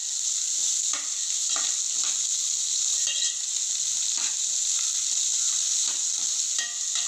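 Chopped onions, shallots and garlic sizzling in hot oil in a metal pot as they are sautéed, with a steady high hiss. A steel spoon stirring them scrapes and clinks against the pot about once a second, irregularly.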